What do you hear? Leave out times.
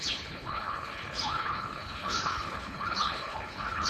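Outdoor bird calls over a steady background hum.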